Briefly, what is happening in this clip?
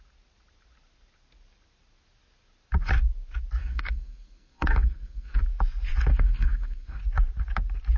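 Homemade RC boat's motor running steadily.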